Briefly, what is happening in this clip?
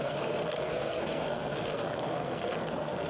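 Steady rolling and wind noise picked up by a camera mounted on a moving bicycle.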